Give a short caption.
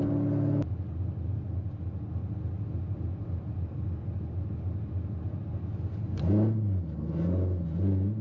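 Cammed C7 Corvette Z06's supercharged 6.2-litre V8 heard from inside the cabin. It runs steadily at cruise.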